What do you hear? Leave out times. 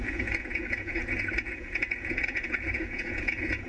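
Off-road vehicle's engine running at a steady, even pace while driving along a dirt track, with a steady low rumble underneath and no clear revving or gear changes.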